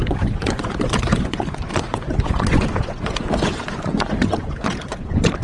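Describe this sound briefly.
Wind rumbling on the microphone, with water splashing and slapping against a plastic kayak's hull as it is paddled.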